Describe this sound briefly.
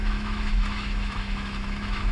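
ATV engine running while riding, heard from on board.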